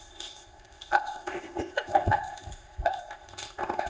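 A baby monkey's short, high squeaks during play, several in a row from about a second in, with a quicker run of pulsed calls near the end: the young monkey's playful 'laughing'.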